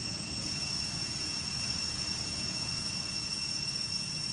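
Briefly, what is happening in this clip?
Cicadas in the trees keep up a steady, unbroken high-pitched drone over a constant low rumble.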